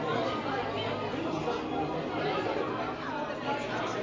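Indistinct chatter of many people talking at once, with no break.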